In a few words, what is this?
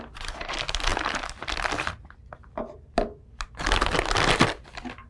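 plastic bag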